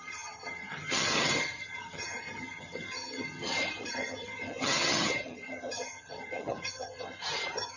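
Small steam locomotive dressed as Thomas the Tank Engine puffing as it moves slowly forward, with two loud hissing chuffs about four seconds apart and fainter beats roughly once a second between them. A faint steady tone runs beneath.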